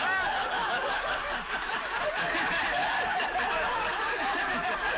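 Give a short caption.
A group of men laughing loudly together in one long, unbroken bout of overlapping laughter.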